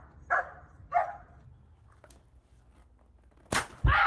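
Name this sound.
dog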